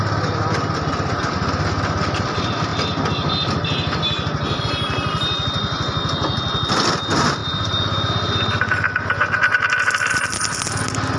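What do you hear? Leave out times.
Auto-rickshaw's small engine running steadily while the vehicle drives through traffic, heard from inside the cab. A few short high tones break in now and then.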